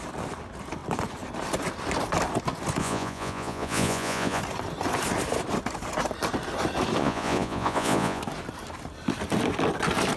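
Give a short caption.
Cardboard shoe boxes being handled and stomped flat under a boat shoe on pavement.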